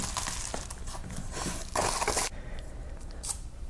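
Plastic card sleeves and a hard plastic grading slab being handled: soft crinkling and rustling with a few light clicks, dying down about halfway through.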